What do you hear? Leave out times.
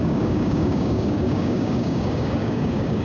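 Freight train of tank wagons passing over a level crossing, its wheels running loud and steady over the rails.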